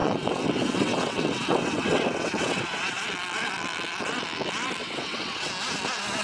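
Radio-controlled twin-hull race boat's motor running flat out with a high-pitched whine whose pitch wavers as the boat skims across the water.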